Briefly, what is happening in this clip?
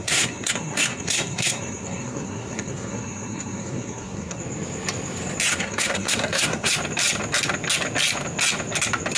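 Hand-tool work.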